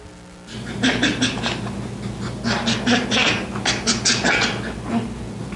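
Baby chimpanzee calling excitedly in a rapid run of short, high calls, starting about half a second in after a faint hum.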